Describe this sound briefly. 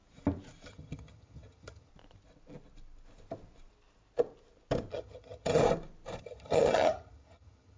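Corroded metal parts of a giant table lighter being pried and pulled apart by hand: scraping and rubbing of metal on metal.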